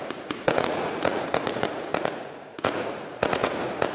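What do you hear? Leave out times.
Bright Star Fireworks Battleship compound barrage cake firing.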